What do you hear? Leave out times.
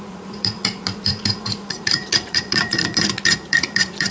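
A fork beating egg mixture in a glass bowl.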